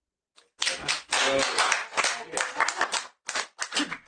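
Audience clapping at the end of a talk, starting about half a second in and running on in dense, quick claps.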